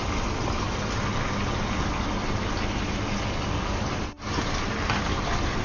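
Melted butter sizzling in a frying pan with green chillies and a heap of freshly added ground spice masala, a steady even sizzle. It cuts out abruptly twice for an instant.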